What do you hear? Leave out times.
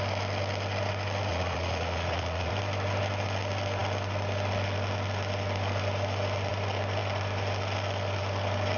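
Stick-welding arc crackling and hissing steadily as a 7010 rod burns in a downhill cap pass on steel pipe, with a steady low hum underneath.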